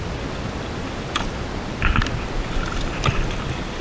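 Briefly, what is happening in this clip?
Light clicks and knocks of gear being handled aboard a small fishing skiff over steady wind and water noise.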